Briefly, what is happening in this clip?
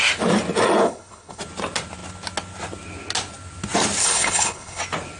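A flat steel plate being slid and turned on a wooden workbench: two spells of scraping and rubbing.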